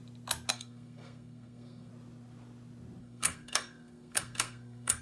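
Ceiling fan pull-chain switch clicking: four pulls, each a quick double click. Under the clicks runs a steady low electrical buzz from the fan.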